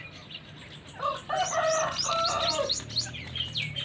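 Gray francolins calling: a loud, harsh call starts a little over a second in and lasts about two seconds, over a quick run of short high chirps, about five a second, that goes on to the end.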